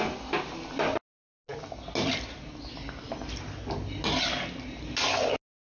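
A metal spoon clinking and scraping against a metal kadai as a thick liver curry is stirred: a few sharp knocks and some longer scrapes. The sound cuts off abruptly twice, at edits.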